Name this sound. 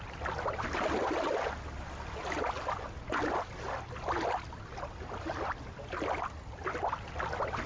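water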